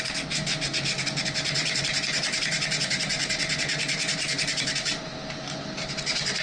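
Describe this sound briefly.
Hand sanding of a 3D-printed plastic robot bicep part: continuous abrasive rubbing strokes, broken by a few brief pauses.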